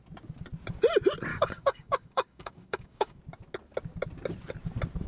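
Men laughing hard in quick, breathy bursts, about five a second, with a few voiced 'ha' sounds about a second in.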